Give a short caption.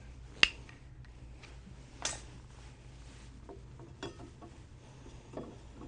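Metal clicks and knocks from a scooter's front disc brake caliper being handled and fitted back over the brake disc.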